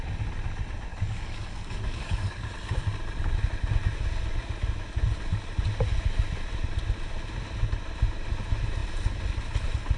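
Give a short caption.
Enduro dirt bike engine running as the bike rolls down a rough forest trail, heard from on the bike, with rattling from the bike over the bumps.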